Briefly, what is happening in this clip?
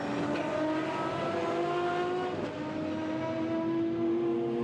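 Race car engines accelerating hard through the gears, one car after another: each engine note climbs in pitch and drops back at every upshift, and the notes overlap as the cars follow each other.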